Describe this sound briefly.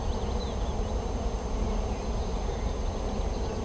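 Honeybees buzzing steadily around an opened hive.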